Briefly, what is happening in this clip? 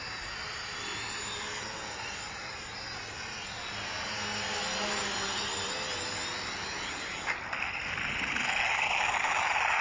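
Feng Niu FN668 flying-car quadcopter's small electric motors whining, the pitch drifting up and down as they speed up and slow down.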